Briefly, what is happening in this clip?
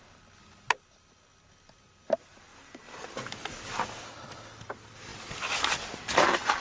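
Scattered sharp clicks from handling and pressing the buttons of a Webasto heater's timer control.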